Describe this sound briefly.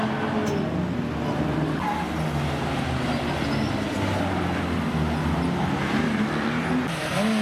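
Rally car engines revving hard on a wet track, one car after another, the pitch climbing and dropping with throttle and gear changes over a hiss of tyres on standing water. The cars are a BMW 3 Series sliding round cones, a Fiat Cinquecento and a Mitsubishi Lancer Evolution, with abrupt changes from one car to the next.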